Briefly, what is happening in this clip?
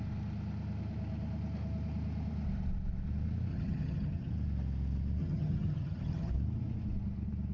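1966 Ford 289 V8 with dual Smitty mufflers running as the 1932 Ford coupe drives off.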